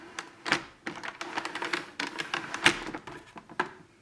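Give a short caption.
Hard plastic clicks and rubbing from handling a GoPro mount on a motorcycle helmet shell: scattered sharp single clicks, and two longer stretches of busy clicking and scraping as the camera buckle and adhesive mount are worked into place.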